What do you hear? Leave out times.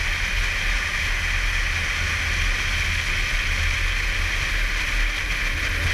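Snowmobile engine running steadily at cruising speed, heard from the rider's seat, its pitch drifting slightly up and down, under a steady rush of wind and track noise.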